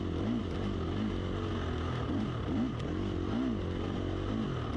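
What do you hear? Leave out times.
KTM 350 XC-F dirt bike's single-cylinder four-stroke engine running under load while ridden, the revs rising and falling with the throttle and gear changes, heard close from the handlebars.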